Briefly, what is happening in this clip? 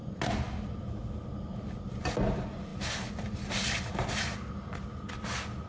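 Rumali roti being pressed with a dry cloth and turned on a hot upturned frying pan: soft swishes of cloth and bread rubbing on the metal, with several sharp knocks against the pan, over a steady low hum.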